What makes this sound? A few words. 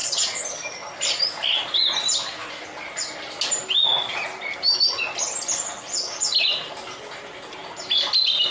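flycatcher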